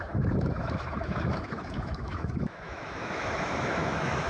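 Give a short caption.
Gusty wind buffeting the microphone over choppy lake water on a small sailboat.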